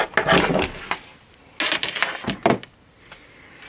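Handling noise: two spells of rustling with sharp clicks as a fabric LED therapy cap and its battery cable are moved about on a wooden desk, then quiet.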